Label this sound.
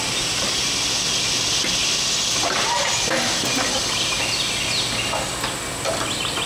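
tractor seat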